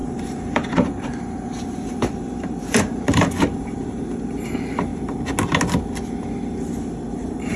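Scattered plastic clicks and knocks as a small power-return alarm unit is slid down onto its plastic mounting bracket and pressed into place, the sharpest knock about three seconds in. A steady low hum runs underneath.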